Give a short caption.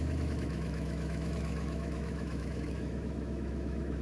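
Chevrolet 5.3-litre LS V8 idling just after start-up with both exhaust manifolds removed, so the exhaust blows straight out of the cylinder-head ports with no pipes or mufflers.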